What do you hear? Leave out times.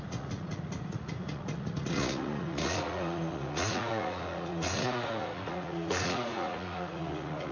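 Suzuki RGV 120 two-stroke single-cylinder engine idling steadily.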